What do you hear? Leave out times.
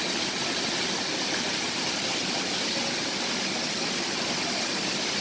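Steady rushing of water spilling over a swimming pool's stepped cascade, an even wash of noise with no separate events.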